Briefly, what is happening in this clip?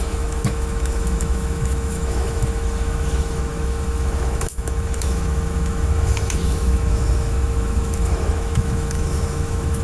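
Steady low background hum with a constant tone running under it. Over it come a few faint, scattered clicks and taps from a small screwdriver and hands working on a plastic phone casing.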